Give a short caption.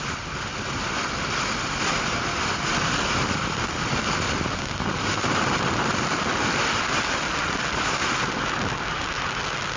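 Keystone Fireworks Maximum Overload ground fountain burning with a steady hissing spray of sparks.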